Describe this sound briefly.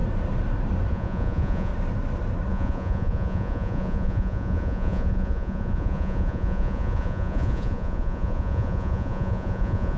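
Volvo semi truck driving on the road: steady engine and tyre rumble, with a faint steady whine over it.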